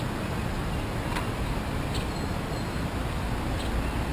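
Chipmunks working at corn: four faint, sparse clicks over a low steady background rumble.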